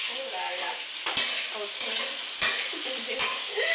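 Spaghetti sauce with corned beef and hot dog sizzling in a pan on the stove, with a utensil knocking against the pan about five times as it is stirred.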